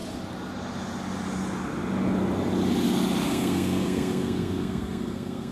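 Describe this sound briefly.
A lone electric locomotive running light on the main line.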